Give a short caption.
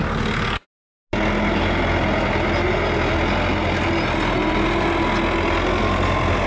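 An engine running steadily with a low, even hum, its pitch wavering a little.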